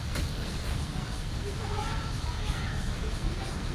夢幻公園, Zhongli Dist., Taoyuan City - in the park
in the park, Children, Cicada cry, traffic sound, Binaural recordings, Sony PCM D100+ Soundman OKM II